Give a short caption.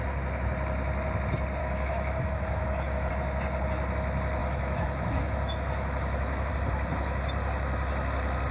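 A crawler bulldozer's diesel engine runs steadily while the machine pushes soil with its blade, with faint clanks from the tracks.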